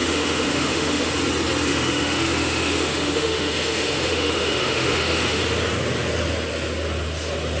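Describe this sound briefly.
Heavy diesel truck engines running as trucks pass slowly on the climb: a steady low drone.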